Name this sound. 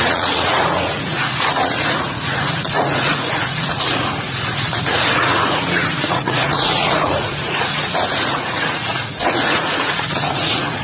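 crumbled block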